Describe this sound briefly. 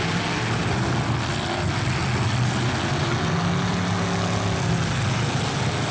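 Several stock full-size demolition derby cars' engines running hard and revving, their notes rising and falling over one another, with the steady rush of tyres spinning in the dirt.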